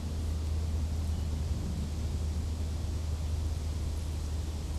Berlin Wall of Sound, Marienfelde border 080909
Berlin, Germany